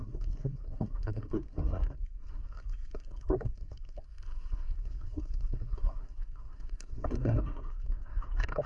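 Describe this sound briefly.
Seawater sloshing and gurgling around a microphone that dips under the surface and back out, in an uneven run of splashes over a low rumble.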